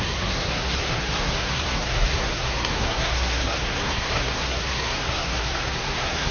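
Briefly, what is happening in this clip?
Steady rain falling, with a rumble of thunder.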